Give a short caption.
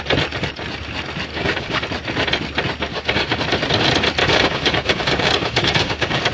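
Hardwood fire-plow stick scraping rapidly back and forth in the groove of a wooden fireboard: friction fire-lighting, with smoke already rising, worked faster to build up an ember.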